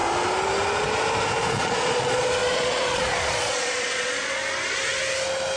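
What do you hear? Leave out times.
70mm electric ducted fan in a Zagi flying wing running at high power.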